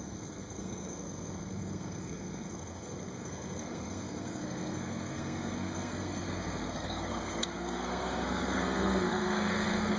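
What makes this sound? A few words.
motor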